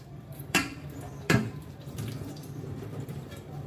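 Water sloshing and dripping in a kitchen sink as a wet aluminium pan is handled, with two sharp knocks under a second apart early on.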